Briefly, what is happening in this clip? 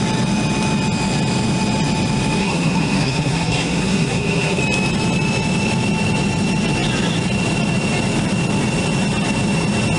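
Jet airliner cabin noise heard at a window seat over the wing: a steady loud rush of engine and air noise with a constant whine.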